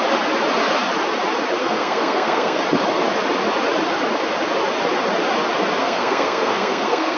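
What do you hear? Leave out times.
Steady rushing noise of the sea washing past the side of a cruise ship under way, mixed with wind.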